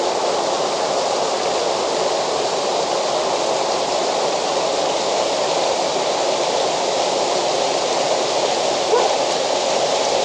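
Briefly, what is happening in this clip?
Waterfall rushing steadily.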